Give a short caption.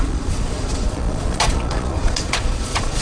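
Plastic garbage bags crinkling as they are rummaged through by hand: scattered sharp crackles and clicks.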